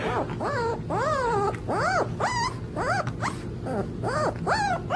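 A puppy howling in a quick run of short calls, each rising and then falling in pitch, about two a second.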